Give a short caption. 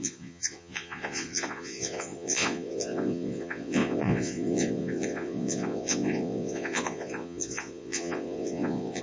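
Close-up crackling, clicking and rustling of a Java macaque's fingers parting and picking through a person's hair while grooming.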